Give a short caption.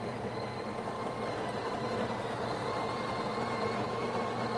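Burr coffee grinder running steadily as it grinds beans for an espresso shot.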